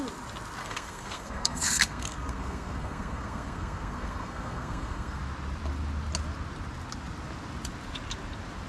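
A steady low background rumble with a short, sharp clatter about one and a half seconds in and a few light clicks later on. A brief hummed 'mm' comes right at the start.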